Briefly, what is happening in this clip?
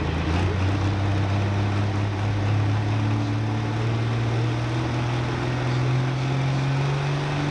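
Turbocharged diesel pro stock pulling tractor under full load pulling the sled.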